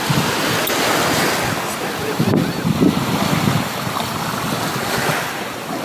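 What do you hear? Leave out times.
Small waves lapping on a sandy shore, with wind buffeting the microphone.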